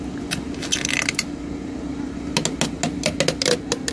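Clear plastic protective film being peeled off an LED door sill plate, crinkling and crackling in a run of sharp clicks that come thickest in the second half.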